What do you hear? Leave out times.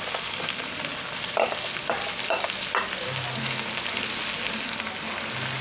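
Butter sizzling and frying in a cast-iron pot over a wood fire.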